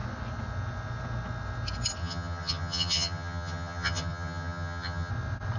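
Steel timing chain and sprocket clicking lightly as the chain is handled and worked onto the gear by hand, with a few sharp metallic clicks between about two and four seconds in. A steady low hum runs underneath.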